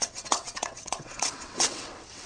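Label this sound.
spray bottle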